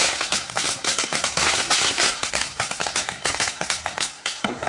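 Ground fountain firework spraying sparks: a loud, dense, rapid crackle over a steady hiss.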